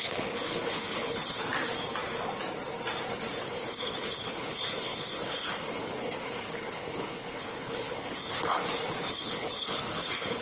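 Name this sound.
jingle bell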